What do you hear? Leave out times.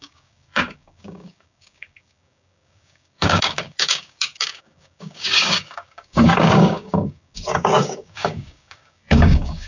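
Handling noises on a wooden workbench: a string of separate knocks, clunks and clicks of metal tools and parts being picked up and set down, with glove rustling between them, while a bench grinder is being readied.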